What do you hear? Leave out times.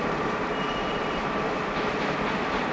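Steady machine-shop noise: a continuous mechanical hum and hiss from running machine tools with a few faint steady whine tones.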